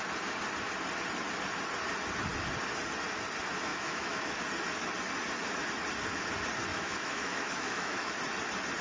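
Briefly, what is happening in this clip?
Small round silage baler running: its chain-driven roller chamber and feed conveyor make a steady, continuous mechanical noise while dry crop stalks are fed in.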